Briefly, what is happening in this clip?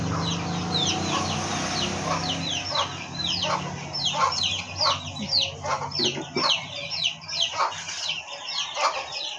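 Chickens calling: a steady stream of short, high chirps with clucking mixed in.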